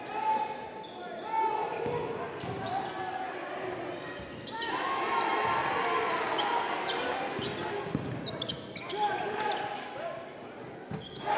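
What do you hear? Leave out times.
Live sound of a basketball game in a gym: a basketball bouncing on the court and indistinct shouts from players and spectators.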